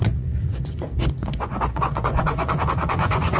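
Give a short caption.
A stylus tapping and scratching on a smartphone's glass touchscreen while drawing: a run of light, irregular clicks, a few of them louder.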